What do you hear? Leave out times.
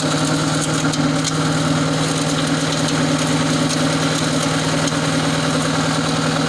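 A Rico RI6060 wood chipper's 6.5 hp engine runs steadily while small branches are fed into its hopper.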